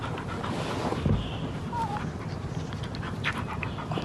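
A dog panting softly while it mouths a person's arm in play, with a few small clicks and a soft low thump about a second in.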